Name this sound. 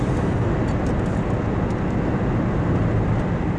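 car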